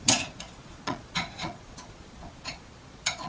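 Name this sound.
hand tools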